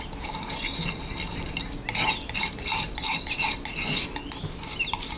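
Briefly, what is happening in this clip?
Metal palette knives scraping and tapping on a ceramic tile as they mull wet pigment paste, a quick run of short scrapes and clinks.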